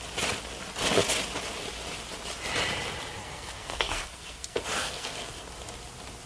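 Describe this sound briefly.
Paper rustling and crinkling as it is handled, in a run of short, irregular rustles.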